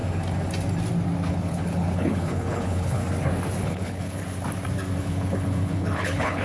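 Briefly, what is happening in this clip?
Diesel engines of high-reach demolition excavators droning steadily, with intermittent crunches and clatter of brick and concrete breaking and falling as the jaws tear down a building.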